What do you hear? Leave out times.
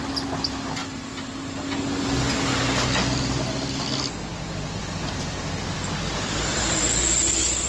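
Komatsu PC200 hydraulic excavator's diesel engine running under load as the machine crawls on its steel tracks.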